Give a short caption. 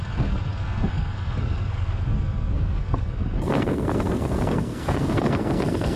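Four-wheel drive on a dirt track, heard first from inside the cab: a steady low engine and road rumble with scattered knocks.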